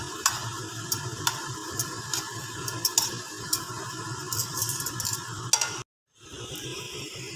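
Rice noodles with cabbage, carrot and pork stir-frying in a hot non-stick wok, sizzling while metal tongs and a spatula toss them, with frequent clicks and scrapes of the metal on the pan. The sound cuts out for a moment a little after five and a half seconds in, then the sizzling goes on more evenly with fewer clicks.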